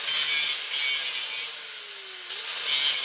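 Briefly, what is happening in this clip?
Electric angle grinder with a cutting disc slicing off the protruding ends of metal bolts: a high whine and grinding in repeated passes, the motor's pitch sagging each time the disc bites and recovering between cuts.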